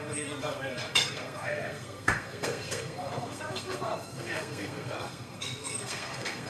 place revisited, 1 soup, 1 Lahmacun, as good as always...
(Sony PCM D50, Primo Em172)